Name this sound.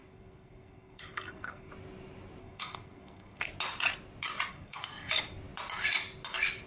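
spoon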